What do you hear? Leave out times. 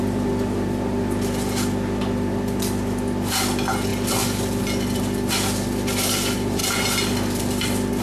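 Hands stirring and turning a coarse potting mix of perlite and dark compost in a fluted dish: gritty rustling and scraping in irregular short bursts, with pauses between them.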